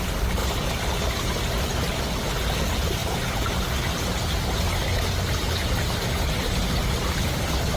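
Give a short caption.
Small rock waterfall trickling and splashing steadily into a garden koi pond.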